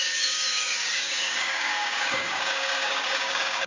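Evolution chop saw cutting: a loud, steady screech with several ringing tones, some of which drop a little in pitch partway through. It cuts off abruptly near the end.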